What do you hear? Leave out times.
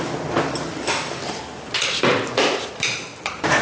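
Irregular knocking and clattering.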